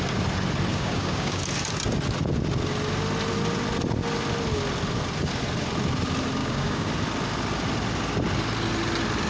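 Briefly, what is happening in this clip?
Compact wheel loader's diesel engine running, its low tone stepping up and down in pitch as the engine is revved to scoop sand from the pile and raise the bucket.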